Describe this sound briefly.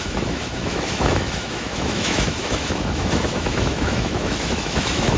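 Passenger train coach running at speed, heard at an open window: a steady rushing rumble of wheels on the rails mixed with the wind of the train's motion.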